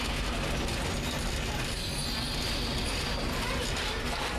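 Vintage electric railcar under way: steady running noise of its gearing and wheels on the rails, with a faint high whine about two seconds in.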